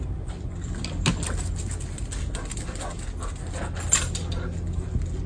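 Small clicks and jingles of dogs moving about on concrete, over a steady low hum, with sharper clicks about a second in and near four seconds.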